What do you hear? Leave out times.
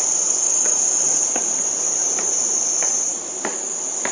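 Cicadas in summer chorus.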